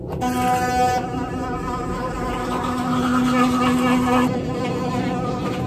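Electric sonic toothbrush running with a steady buzz. Its tone dulls a little about a second in, and it switches off about four and a half seconds in.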